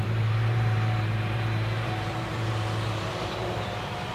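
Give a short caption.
Claas Jaguar 970 forage harvester chopping triticale for whole-crop silage, with the tractor hauling its trailer alongside: a steady, deep engine drone over a rushing noise from the chopper and crop flow.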